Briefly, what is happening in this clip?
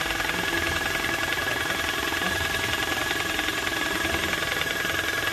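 EC-X9 electric airless paint sprayer running steadily, with a high motor whine over the fast, even knocking of its piston pump.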